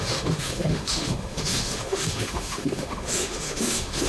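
People chewing and munching lettuce leaves wrapped around meat, with scattered small crunches and mouth clicks.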